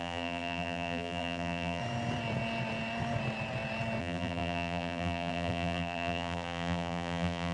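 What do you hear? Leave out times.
Electric hand mixer running with its beaters in cookie dough ingredients in a glass bowl.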